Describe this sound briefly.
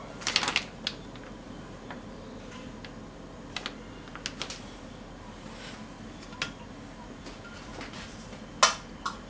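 Scattered taps and clicks of bone-in short rib pieces being turned in flour in a stainless steel bowl, knocking against the metal.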